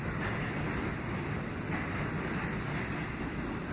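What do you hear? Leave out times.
R68 subway train running into and along the platform on the near track.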